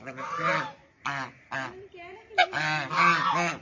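Domestic geese honking, about six calls in quick succession, some short and clipped, others drawn out.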